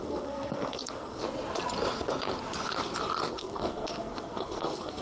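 Close-miked mouth sounds of a person chewing a mouthful of food with lips closed: irregular small wet clicks and crunches, several a second.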